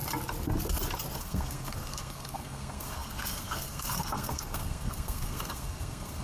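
A landing net and a big flathead catfish being handled on a boat deck: scattered knocks and rattles, loudest about a second in and again about four seconds in, with a steady low hum under the first four seconds.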